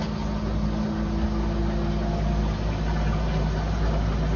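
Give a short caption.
Front-loading washing machine spinning its drum early in the spin cycle: a steady motor hum and whine over a low rumble.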